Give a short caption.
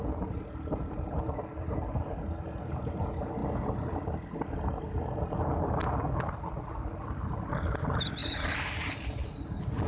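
Steady rumble and hum of a moving vehicle, with road and wind noise.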